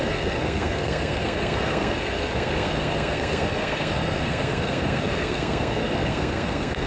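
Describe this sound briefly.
Steady rushing and churning of turbulent water in a hydroelectric dam's tailwater, with a few brief sharp ticks over it.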